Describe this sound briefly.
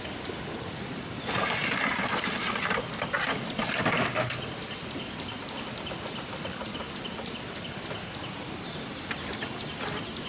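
Bamboo poles and leaves rustling and knocking as a bamboo roof frame is handled and fitted onto a bamboo shelter frame.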